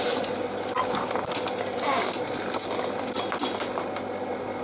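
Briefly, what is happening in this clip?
Small clicks, taps and scrapes of hand tools and fingers working on a laptop motherboard.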